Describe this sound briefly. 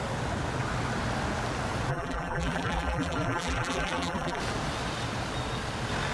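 Road traffic running steadily.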